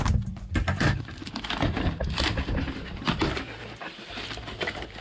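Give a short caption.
Cardboard box being opened and unpacked by hand.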